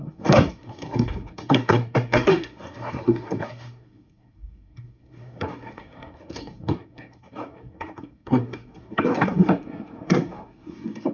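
Subwoofers being handled: a run of knocks and clunks as a 10-inch car-audio woofer is worked into a saddlebag subwoofer enclosure and lifted out. After a short lull about three and a half seconds in, more clunks follow as the woofers are moved and set down. A low steady hum runs underneath.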